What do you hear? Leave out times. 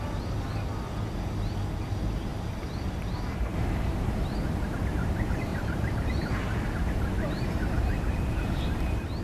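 Outdoor ambience.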